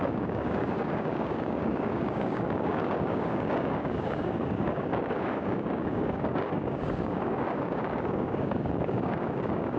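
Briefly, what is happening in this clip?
Steady wind rush on the microphone of a camera on a Yamaha YBR 125 motorcycle riding at road speed, with the bike's engine and road noise blended in underneath.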